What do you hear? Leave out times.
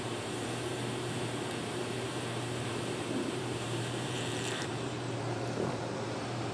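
TIG welding arc hissing steadily over a constant low hum as a roller camshaft lobe is built up with filler rod.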